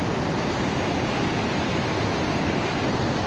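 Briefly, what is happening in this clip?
Floodwater rushing out through the opened spillway gates of a dam and churning in the channel below, a loud, steady rush of water.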